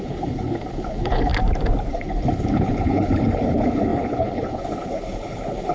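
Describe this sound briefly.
A scuba diver breathing underwater through a vintage Scubapro MK V regulator.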